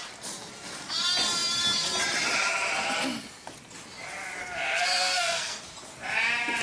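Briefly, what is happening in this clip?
Sheep bleating: about six long, quavering calls with short gaps between them.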